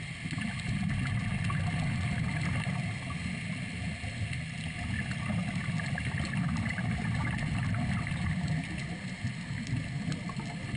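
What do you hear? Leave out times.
Muffled underwater sound of a diver breathing from a Third Lung hookah regulator.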